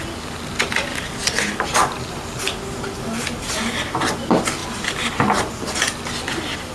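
Sketchbook pages turned and handled: faint, scattered paper rustles and soft ticks, the sharpest about halfway through.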